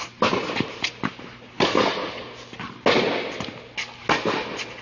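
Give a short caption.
Tennis rally on an indoor hard court.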